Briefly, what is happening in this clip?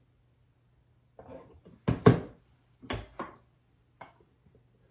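Flour being scooped from a plastic bin into a measuring cup: a plastic scoop knocks and scrapes against the bin and cup in several short spurts, over a faint steady low hum.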